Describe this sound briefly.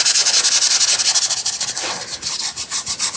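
A small size 3 stencil brush rubbing graphite ink onto card in rapid short strokes.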